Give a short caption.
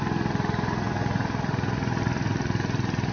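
VST Shakti 130 DI power tiller's single-cylinder diesel engine running steadily under load as its cage wheels work through paddy mud.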